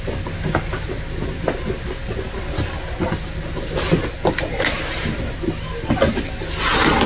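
Cardboard shipping box being handled and opened: flaps folded back with scattered light knocks and scrapes, and a longer cardboard rustle near the end.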